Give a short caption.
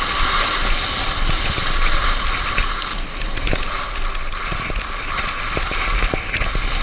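Mountain bike descending a dirt jump trail at speed.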